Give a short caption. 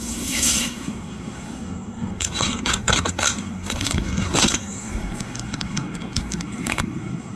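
Handling noise as a camera is taken up by hand.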